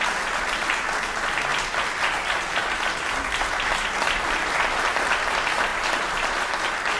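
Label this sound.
audience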